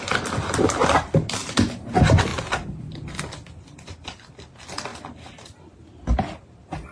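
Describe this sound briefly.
Sealed 2022 Bowman baseball card packs crinkling and rustling in their foil wrappers as they are lifted out of the hobby box and stacked.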